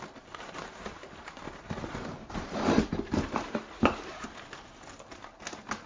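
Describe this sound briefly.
Fabric rustling and crinkling with irregular soft taps as a fabric egg-crate grid is handled and its edges pressed onto the rim of a softbox.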